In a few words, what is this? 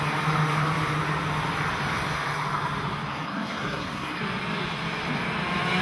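racing kart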